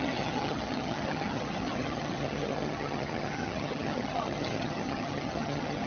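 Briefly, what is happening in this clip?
A steady low outdoor rumble, wind noise on a handheld microphone blended with a mountain stream's rush, with a few faint voices of people talking.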